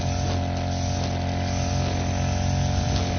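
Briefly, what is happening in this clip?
Backpack brush cutter's engine running steadily at cutting speed, its line head swishing through tall grass over and over.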